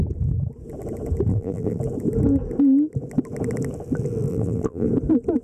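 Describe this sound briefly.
Underwater sound among a pod of spinner dolphins: a steady rush of water noise with the dolphins' scattered clicks and short calls.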